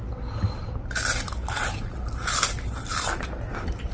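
Crunchy snack food bitten and chewed close to the microphone: about four dry crunches between one and three and a half seconds in.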